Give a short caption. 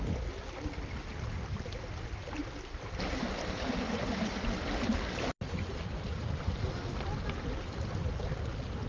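Shallow stream water rushing and splashing through the gaps between granite stepping stones, with wind buffeting the microphone.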